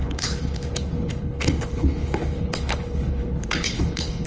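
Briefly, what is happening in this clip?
Tape and a grey insulating cover being peeled and pried off a pack of 18650 lithium-ion cells: scattered crackles, clicks and rustles.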